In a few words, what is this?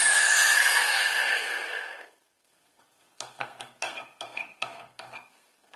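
drill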